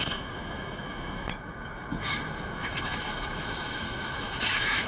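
A hardcover album photo book being handled and opened, its paper pages rustling softly near the end, with a single sharp click about one and a half seconds in.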